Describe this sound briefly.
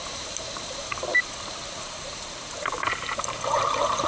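Scuba diver breathing through a regulator underwater.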